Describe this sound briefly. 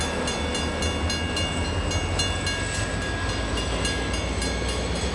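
Grade-crossing bell ringing steadily while a diesel-hauled freight train approaches.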